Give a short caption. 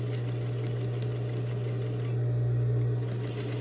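Industrial sewing machine top-stitching a fabric tote-bag strap: a fast, even run of needle strokes over a steady motor hum, the stitching stopping briefly several times while the hum carries on.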